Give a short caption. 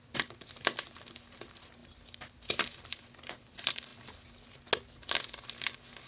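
Blocks of dyed gym chalk being squeezed and crushed by hand, giving irregular sharp crunches and cracks as the blocks snap and crumble, with softer gritty crumbling in between.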